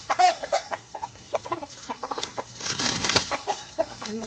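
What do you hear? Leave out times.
Two roosters fighting: clucking calls and sharp short knocks from the scuffle.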